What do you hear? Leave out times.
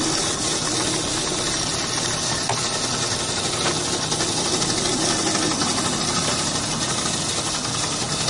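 Steady even hiss of live recording noise. It starts abruptly after a moment of silence and carries no distinct motor or gear tone.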